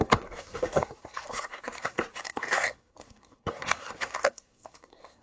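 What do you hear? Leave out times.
A cardboard hobby box of Panini Chronicles baseball card packs being opened and emptied by hand, with tearing, crunching and crinkling of cardboard and wrapped packs as they are pulled out and stacked.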